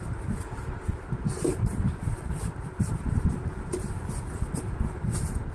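Cardboard box and the plastic bag around a grill sandwich maker being handled by gloved hands as the appliance is worked out of the packaging: irregular rustling and low bumps, with a sharper knock about one and a half seconds in and a louder one near the end.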